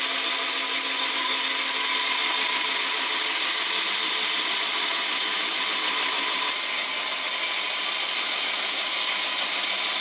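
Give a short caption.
Old Craftsman bandsaw running steadily and ripping a small bark-covered log into slabs.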